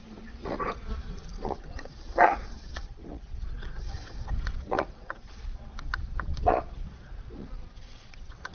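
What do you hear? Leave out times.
Young cheetah cubs snarling and hissing at a kill.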